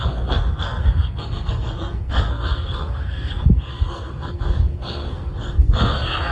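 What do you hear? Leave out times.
Rustling and handling noise as a person walks in socks on concrete, holding the phone, with breathing close to the microphone: irregular soft hissy puffs and scattered small clicks.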